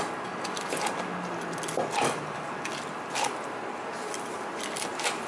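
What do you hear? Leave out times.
Chef's knife slicing through crisp-skinned pan-fried chicken, with irregular crunches as the blade cuts the crispy skin and sharp taps of the blade meeting the cutting board.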